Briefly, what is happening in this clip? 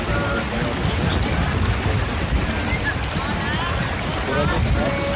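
Wind buffeting the microphone in a steady low rumble.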